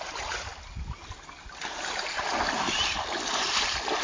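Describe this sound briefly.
Shallow pond water sloshing and splashing around a person wading in waders and working a dip net.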